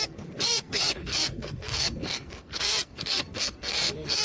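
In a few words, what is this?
rabbit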